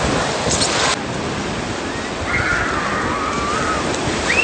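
Sea surf washing in the shallows, which cuts off abruptly about a second in to a quieter, duller beach ambience. Near the end comes a short high call that holds and then falls away.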